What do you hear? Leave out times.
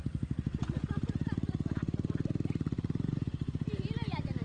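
KTM Duke 250's single-cylinder engine idling just after being started.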